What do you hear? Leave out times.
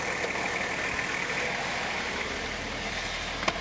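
Nissan Patrol Y61's RD28T six-cylinder turbo diesel idling steadily.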